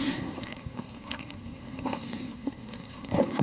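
A person chewing a mouthful of camp food eaten from a pouch. A few sharp clicks and a rustle near the end as the spoon goes back into the foil pouch.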